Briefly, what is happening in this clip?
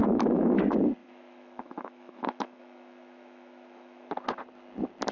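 Steady low electrical hum from the recording setup.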